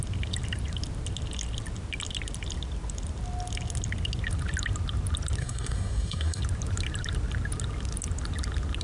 Unnamed Road, Harku, Harju maakond, Eesti - Drainage crossing the health trail.
Drainage crossing the health trail. Bicycles and joggers passing by. Recorder: Zoom H6, MSH-6 mic capsule
30 September